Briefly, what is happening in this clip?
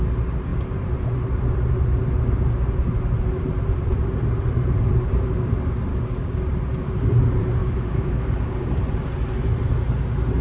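Car driving at a steady speed.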